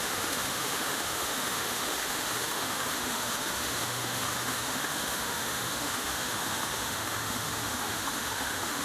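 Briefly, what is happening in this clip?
Spring water running out of a small dammed pool and splashing down over mossy rocks in a small cascade.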